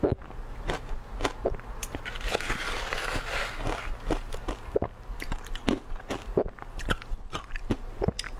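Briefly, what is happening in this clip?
Mouth crunching and chewing frozen shaved ice: a rapid, continuous series of sharp crunches as spoonfuls of ice are bitten and chewed.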